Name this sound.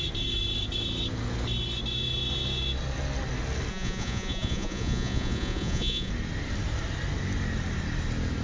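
motorcycle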